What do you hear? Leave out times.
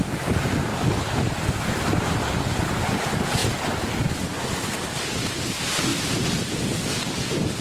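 Wind buffeting the microphone over the rush of water along a sailboat's hull as it sails under gennaker.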